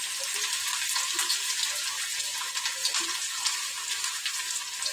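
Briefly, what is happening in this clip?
Scattered knocks and clicks of utensils.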